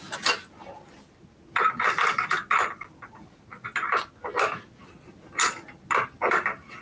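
Irregular sharp metallic clicks and clinks of a small flat wrench working the front axle nuts of an ebike's fat-tyre front wheel, tightening the wheel into the fork.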